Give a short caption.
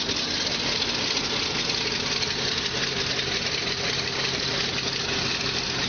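F4U-1D Corsair's Pratt & Whitney R-2800 radial engine running steadily at idle.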